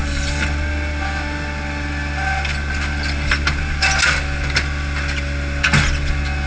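Hydromak paving machine's engine running steadily, with two sharp knocks, the louder a little past halfway and another near the end, as the Probst clamp comes down onto a stack of concrete H-profile pavers.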